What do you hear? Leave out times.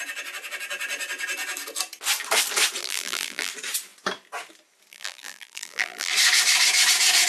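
Abrasive sanding and rubbing on the rusty steel of an old wrench, taking the rust off.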